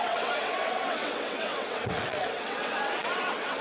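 A dart striking a bristle dartboard once, a single sharp thud about two seconds in, over the steady murmur of a large crowd in an arena.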